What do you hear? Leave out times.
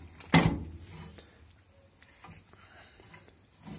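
Sharp metal clanks and knocks from the steel clamping bar of a homemade wood gasification boiler's door being handled and worked with a wrench.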